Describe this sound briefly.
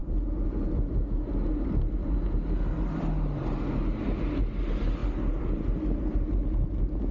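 Wind buffeting the microphone of a camera on a moving bicycle, a steady low rush of air at riding speed.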